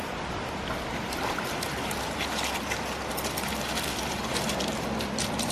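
Wet dog splashing out of a creek onto gravel and shaking water from its coat, with a patter of spattering drops through the middle of the clip, over a steady background hiss.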